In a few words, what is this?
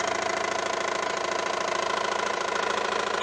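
car engine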